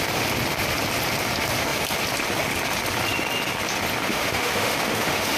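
Heavy rain falling steadily onto flooded standing water, an even hiss with a few sharper drop clicks.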